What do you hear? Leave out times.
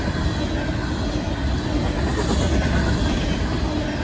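An empty Union Pacific coal train's open-top coal cars rolling past at speed, with a steady, loud rumble of steel wheels on the rails.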